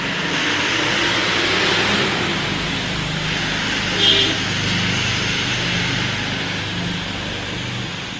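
Outdoor road traffic: a motor vehicle passing, its noise swelling and easing off, with a brief higher-pitched sound about four and a half seconds in.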